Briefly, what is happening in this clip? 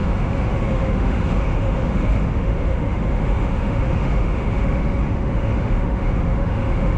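Semi truck driving at steady speed on the highway: a constant engine drone with road and tyre noise and a steady hum.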